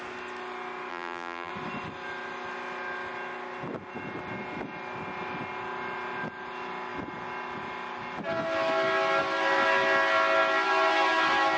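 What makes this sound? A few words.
train horn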